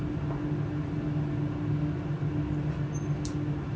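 Steady low hum inside a Schindler 7000 double-deck elevator car, held at a floor while the other deck serves another floor, with a single sharp click shortly before the end.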